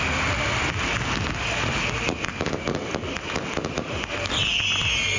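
Aerial fireworks and firecrackers going off in a dense, continuous barrage: a steady rumble packed with sharp cracks and bangs, thickest in the middle. A high, slightly falling tone comes in about four and a half seconds in.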